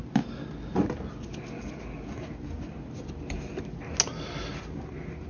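Hard-shell bass guitar case being unlatched and opened: a few faint clicks from its metal latches, the sharpest about four seconds in, over quiet handling noise of the case and lid.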